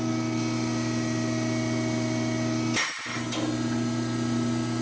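Steady electric hum of the FR800C rebar bender-cutter's motor running while it shears a 1-inch Grade 60 rebar. About three seconds in there is a short click, and the hum briefly drops out before resuming.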